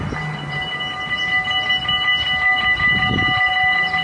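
Dutch automatic level-crossing warning bells ringing steadily at several fixed pitches, starting about half a second in: the crossing has been activated for an approaching train. A brief low thump comes about three seconds in.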